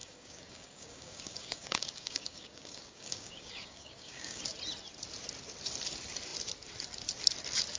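Dry wheat ears and stalks rustling and brushing close to the microphone: faint, high crackling that gets busier over the second half.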